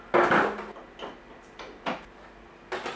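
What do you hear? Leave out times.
Irregular knocks, thuds and scrapes of things being shifted around a small room, as boards and a large sheet of cardboard are lifted, handled and set down.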